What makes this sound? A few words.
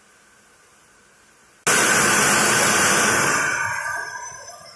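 hiss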